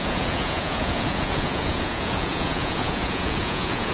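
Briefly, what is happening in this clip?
Shivanasamudra waterfall in flood: heavy, muddy water pouring and crashing over rock ledges in a loud, steady rushing roar.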